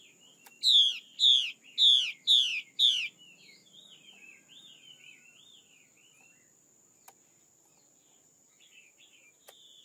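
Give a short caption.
Female Chinese hwamei calling.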